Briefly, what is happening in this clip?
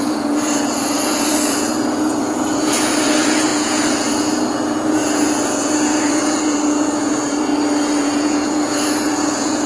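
Vehicle running along a road, heard from inside the cab: steady engine and road noise carrying a loud, steady whine.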